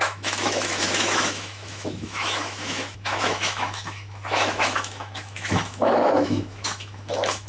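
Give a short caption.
Clear plastic packaging bag rustling and crinkling as a booster car seat is pulled out and handled.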